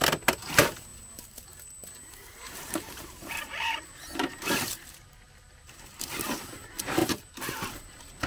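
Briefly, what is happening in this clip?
1/10-scale RC rock crawlers' tyres and chassis scraping and knocking on rock as they climb, in irregular bursts of sharp clicks.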